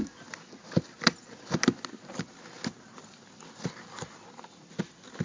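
Irregular soft taps, knocks and scratches from African grey parrot chicks shuffling about on paper towels in a plastic tub.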